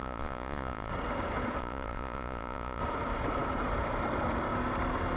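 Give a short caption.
Kawasaki Versys-X 300's parallel-twin engine running at a steady pace while riding, mixed with wind noise on the helmet microphone.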